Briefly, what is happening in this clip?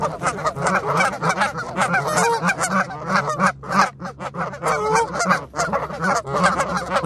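A flock of Canada geese honking and calling close by in many short, overlapping calls.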